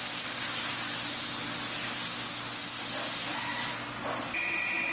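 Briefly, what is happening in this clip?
Millport 618 surface grinder's spindle running.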